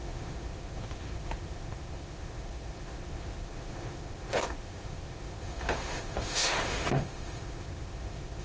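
Hands handling a cardboard box and a folding pocket knife: faint ticking, then a few sharp clicks and a short scraping rasp in the second half, the last click the loudest.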